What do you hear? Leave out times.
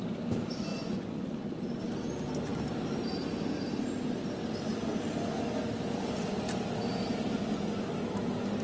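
A steady low rumble and hum with a few light metallic clicks and taps as a moped's cast cylinder barrel is worked by hand down over the piston and studs.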